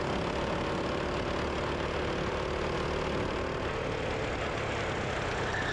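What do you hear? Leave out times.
Go-kart engine running under load.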